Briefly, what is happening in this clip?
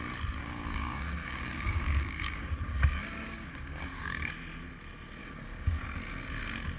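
Motocross dirt bike engine running hard around a track, its pitch rising and falling as the rider works the throttle.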